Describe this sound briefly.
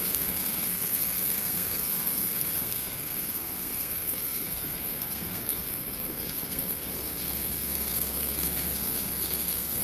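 Steady rain falling outside, heard through an open doorway as an even, constant hiss.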